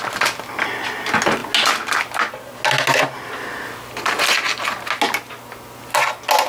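Metal tongs clicking and clinking against aluminium sheet pans as steamed crab legs are lifted from one pan onto another, with a quick run of clicks about three seconds in.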